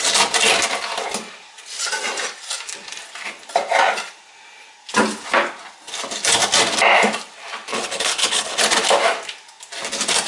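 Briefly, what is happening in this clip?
Kitchen knife cutting the rind off a whole pineapple on a wooden cutting board.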